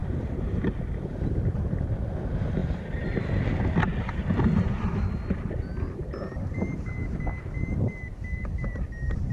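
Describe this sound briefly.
Airflow buffeting a camera's microphone in flight under a tandem paraglider: a steady low rumble of wind noise that swells and eases in gusts.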